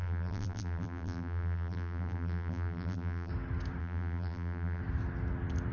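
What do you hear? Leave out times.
Fox squirrel cracking and chewing sunflower seeds: quick, sharp little clicks in small clusters, over a steady low rumble with a faint hum.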